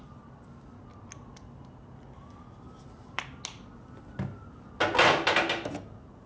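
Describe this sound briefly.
Metal hand tools and parts clinking and clattering on a workbench: a dozen or so sharp metallic knocks at uneven intervals.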